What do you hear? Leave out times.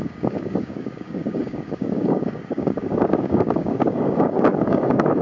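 Wind buffeting the microphone over the rumble of a vehicle driving on a rutted dirt road, with many short knocks from the jolting ride.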